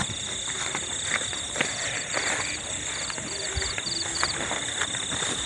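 Crickets and other night insects chirping: a steady high trill under a faster pulsed chirping that stops about three-quarters of the way through.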